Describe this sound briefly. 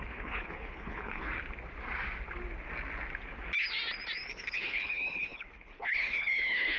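Baby long-tailed macaque giving high-pitched screeching calls in short bursts.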